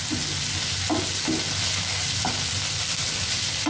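Ivy gourd and onion frying in mustard oil in a frying pan, sizzling steadily, while a spatula stirs it and knocks and scrapes against the pan four or five times; the sharpest knock comes near the end. The fry is cooked through and is frying on a medium flame.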